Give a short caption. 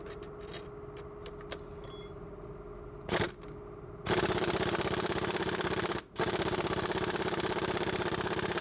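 Pneumatic impact wrench running in several long bursts, with short breaks, as it backs off the nuts and bolts on a shock absorber and coil spring assembly.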